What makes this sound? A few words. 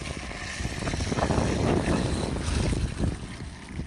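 moped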